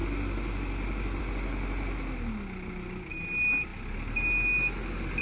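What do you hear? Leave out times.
Manitou backhoe loader's diesel engine running and revving as it works soil.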